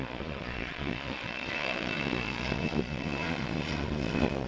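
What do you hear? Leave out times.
Twin-engine Embraer E-Jet airliner climbing out overhead after takeoff.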